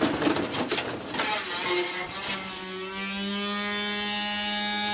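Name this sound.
washing machine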